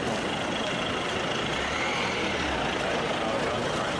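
Outdoor street traffic noise with a vehicle passing by, its sound swelling about halfway through and then fading.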